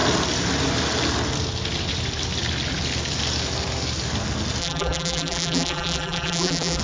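Water spraying from a hose against the steel wheel and frame of a backhoe, a steady hiss, with a low steady hum underneath.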